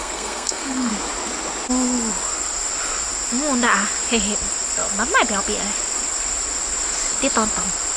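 Steady high-pitched drone of insects (crickets or cicadas) at the stream bank. Over it come several short calls that rise then fall in pitch, the loudest about four and five seconds in.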